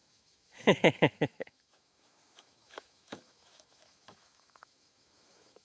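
A person laughs briefly about a second in, four quick falling syllables. After it come a few light scattered clicks and rustles, over a steady high-pitched chirring of insects.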